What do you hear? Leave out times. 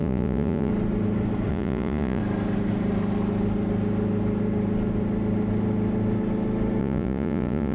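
Goggomobil's small two-stroke twin-cylinder engine running steadily while driving, heard from inside the car.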